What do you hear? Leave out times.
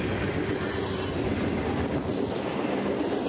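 Freight cars passing at speed: steel wheels rolling on rail in a continuous rumble, with a steady humming tone from the wheels and irregular clicks as they cross rail joints.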